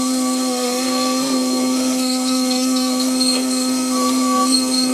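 Bobcat T66 compact track loader running steadily with a held engine-and-hydraulic whine that dips slightly in pitch now and then. From about two seconds in, a rapid high-pitched beeping joins it, several beeps a second.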